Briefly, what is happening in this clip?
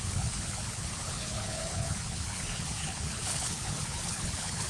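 Steady background noise, an even hiss over a low rumble.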